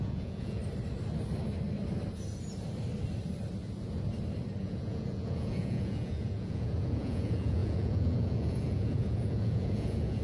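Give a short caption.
Intermodal train's loaded well cars rolling past, a steady low rumble of steel wheels on the rails.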